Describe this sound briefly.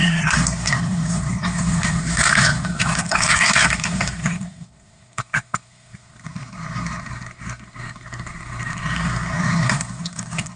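Water splashing and pouring as a plastic bag of tilapia fingerlings is emptied into a plastic bucket, over a steady low hum.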